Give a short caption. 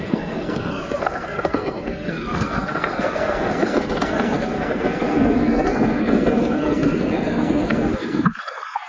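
Giant Reign E+ enduro e-mountain bike riding a trail.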